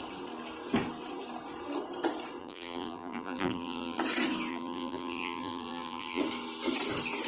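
Cuttlefish, tomato and chilli sizzling in a pot over medium heat while a wooden spoon stirs them. The spoon scrapes and knocks against the pot several times, loudest near the end.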